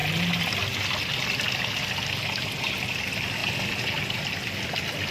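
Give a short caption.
Steady trickle and splash of flowing water into a garden koi pond.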